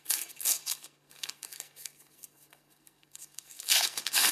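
A plastic trading-card packet being crinkled and torn open by hand: a few sharp crackles near the start, then a louder burst of crinkling and tearing about three and a half seconds in.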